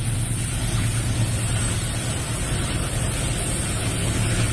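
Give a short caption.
Diesel-electric freight locomotives approaching and passing, their engines' low steady drone growing louder.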